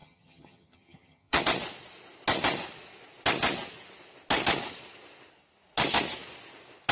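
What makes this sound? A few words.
rifle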